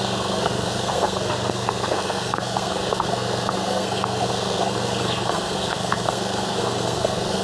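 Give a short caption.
Steady hiss and low hum of an old film soundtrack, with many small scattered clicks.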